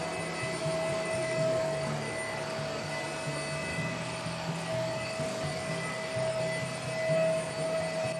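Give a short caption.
Puweike P80 cordless stick vacuum running at full speed on carpet: a steady, high motor whine over a rushing hiss of suction, holding an even pitch as the floor head is pushed back and forth.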